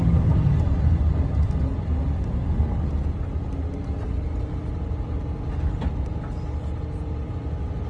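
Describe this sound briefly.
A coach's diesel engine and road noise heard from inside the passenger cabin.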